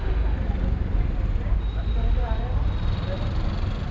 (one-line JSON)
{"title": "bangalor, karnataka, small street crossing", "date": "2011-02-15 15:32:00", "description": "traffic at a small street crossing in the early afternoon\ninternational city scapes - social ambiences, art spaces and topographic field recordings", "latitude": "12.91", "longitude": "77.59", "altitude": "920", "timezone": "Europe/Berlin"}